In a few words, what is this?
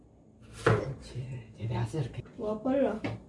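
knife chopping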